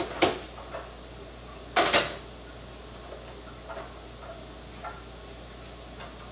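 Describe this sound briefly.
Kitchen items being handled at a counter.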